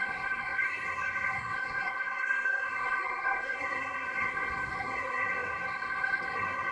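Dutch ambulance's two-tone siren, alternating steadily between a high and a low tone about every 0.7 seconds.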